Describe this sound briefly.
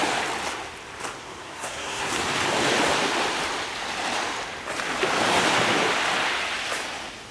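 Small sea waves breaking and washing up a pebble beach.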